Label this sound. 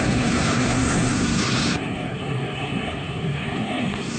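trim saw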